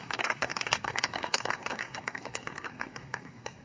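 Small audience applauding: a dense patter of hand claps that thins out and stops near the end.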